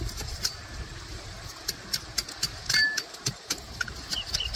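Scattered small clicks and snaps of hands working among grass and plant stems, the sharpest about three seconds in, with a few short high chirps.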